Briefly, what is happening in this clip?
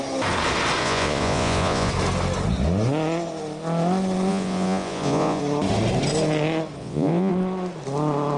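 Rally cars, among them a Ford Escort Cosworth and a Mk2 Ford Escort, driven hard on a loose gravel forest stage one after another. Engines rev up and fall away repeatedly through gear changes and lifts.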